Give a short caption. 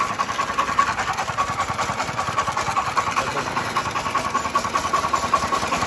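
JiangDong 30 hp single-cylinder diesel on a công nông farm truck running steadily at a fast, even putter, its flywheel turning the V-belt drive.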